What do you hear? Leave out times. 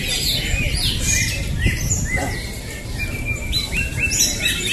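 Many caged green leafbirds (cocak hijau) singing at once, a dense, continuous chorus of overlapping high chirps and warbled phrases.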